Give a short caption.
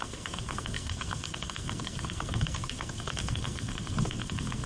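Typing on a computer keyboard in quick, irregular runs of key clicks with short pauses, over steady rainfall.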